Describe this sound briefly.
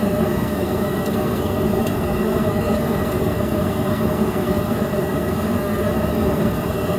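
Trane S9V2 gas furnace running at high fire: a steady mechanical hum with a few even tones held above it.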